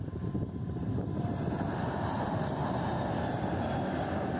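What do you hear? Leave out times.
Four-engine Airbus A380 jet airliner at takeoff power as it lifts off and climbs away.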